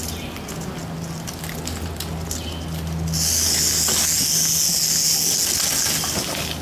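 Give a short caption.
Timber rattlesnake rattling.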